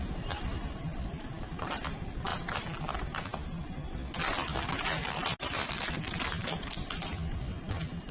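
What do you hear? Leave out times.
Dried potpourri pieces rustling and clicking as they are shaken from a crinkling plastic bag into a perforated plastic basket. Irregular crisp clicks and short rushes of tumbling pieces.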